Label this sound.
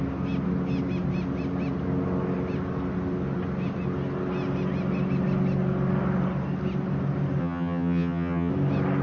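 airplane engine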